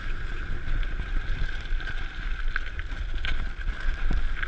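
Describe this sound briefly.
Mountain bike descending a gravel forest trail at speed: wind on the microphone over the steady rumble and rattle of tyres on loose gravel, with a couple of sharp knocks from bumps in the trail.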